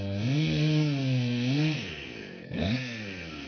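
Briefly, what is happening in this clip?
Two-stroke gas chainsaw idling.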